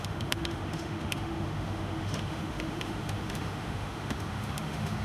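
Steady low background hum with scattered small, sharp clicks and ticks.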